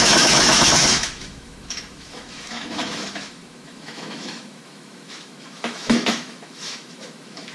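Pneumatic impact wrench hammering rapidly as it drives the screw of a ball joint press to push a broken wheel stud out of the hub; it stops about a second in. Then quieter metal clinks and handling as the press comes off the hub, with one sharp metallic knock near the middle.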